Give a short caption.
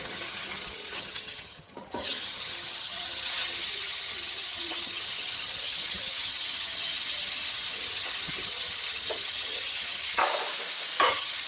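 Swordfish steak sizzling steadily on a hot plancha while it is seared for a crust.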